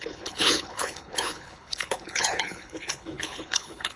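Wet chewing, sucking and lip-smacking on a mouthful of chili-sauced stuffed stomach, heard close up as a string of short irregular bursts and clicks.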